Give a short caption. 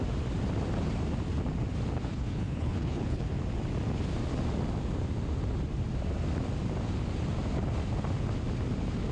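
Steady rushing noise, heaviest in the low end and unbroken, with no distinct events.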